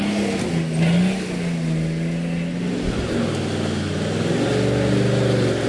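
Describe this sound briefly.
Four-wheel-drive utes, Toyota 79 series LandCruisers and a Nissan Patrol, climbing a steep rutted dirt hill one after another, their engines working under load and revving up and down as they crawl up.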